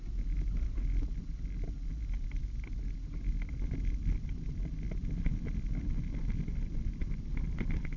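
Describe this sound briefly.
Mountain bike rolling downhill over a rough grassy dirt trail: a steady low rumble of tyres and wind on the microphone.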